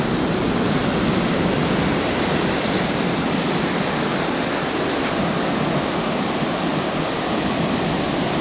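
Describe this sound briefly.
Surf washing onto a sandy beach.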